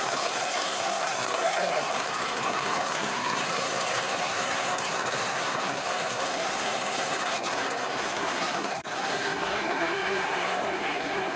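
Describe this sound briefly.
Ursus tractor's four-cylinder diesel engine running steadily while towing two wagons of logs along a road.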